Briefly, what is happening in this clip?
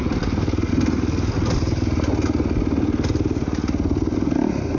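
Dirt bike engine heard from a camera mounted on the bike, its revs rising and falling constantly with throttle changes through the trail. Rattles and clatter from rough ground run under it.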